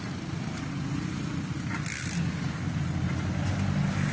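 Motorcycle engine running steadily while riding, with road and wind noise, and a brief hiss about two seconds in.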